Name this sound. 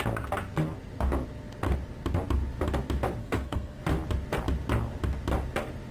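taps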